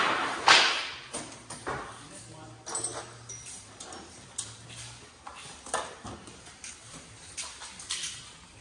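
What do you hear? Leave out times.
Handling noise from the large lid of a shipping crate being lifted off and moved.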